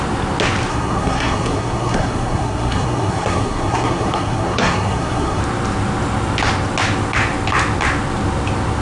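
Metal spoon stirring creamy fruit salad in a plastic bowl, clicking against the bowl in scattered taps, with a quick run of several taps in the latter half, over a faint steady hum.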